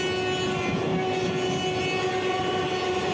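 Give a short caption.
Indian passenger train running, heard from inside a moving coach, with the rumble and clatter of the wheels on the track.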